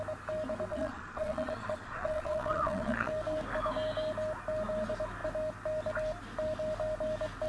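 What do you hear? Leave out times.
Morse code (CW) from amateur station 9M2ZAK on the 10-metre band, heard on an online shortwave receiver: a single mid-pitched tone keyed on and off in dots and dashes over steady band hiss.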